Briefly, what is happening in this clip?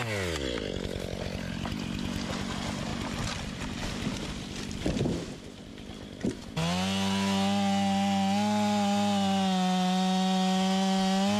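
Two-stroke chainsaw felling a maple tree.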